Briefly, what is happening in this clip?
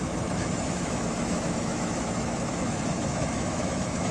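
Tractor-mounted combine harvester working through paddy, its tractor engine and cutting and threshing machinery running loud and steady.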